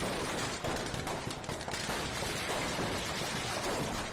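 A dense barrage of firecrackers exploding, the bangs overlapping in a continuous loud crackle with no break.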